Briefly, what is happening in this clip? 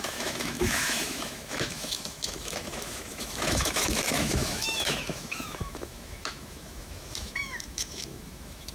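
Kittens playing among crumpled kraft paper, cardboard and plastic weight plates.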